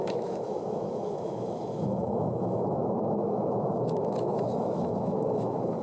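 Erupting vent of the La Palma volcano giving off a continuous low rumbling roar as lava and gas jet out, with a few faint cracks.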